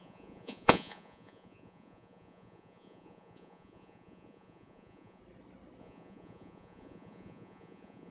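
A 1997 Browning Sierra compound bow shot, heard from the target end: a quieter snap of the shot about half a second in, then about a fifth of a second later the loud smack of a carbon arrow striking the target.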